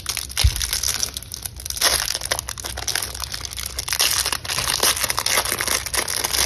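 Clear plastic wrapper of a pack of trading cards crinkling and tearing as it is picked and peeled open by hand, in a run of short, sharp crackles.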